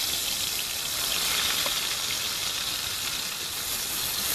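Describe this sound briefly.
Whole koi fish (climbing perch) frying in hot oil in a karahi: a loud, steady sizzle that starts abruptly as the first fish goes into the oil.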